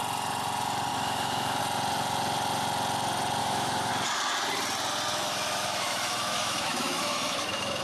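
Small engine of a homemade belt-driven racer running steadily. About four seconds in it revs up suddenly and gets louder as the racer pulls away.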